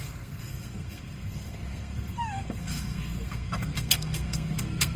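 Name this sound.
monkey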